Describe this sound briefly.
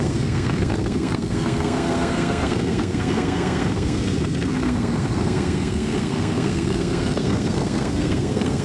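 Loud wind noise on the microphone over a 2023 Triumph Tiger 1200 Rally Pro's three-cylinder engine running at road speed, its pitch rising and falling repeatedly with the throttle.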